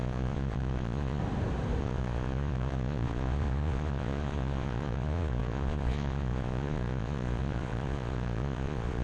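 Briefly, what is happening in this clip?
Steady low rumble of background noise with indistinct voices mixed in.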